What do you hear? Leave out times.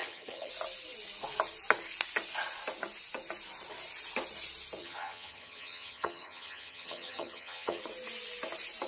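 Onion pieces frying in melted butter in a pan, sizzling steadily, with the clicks and scrapes of a wooden spoon stirring them.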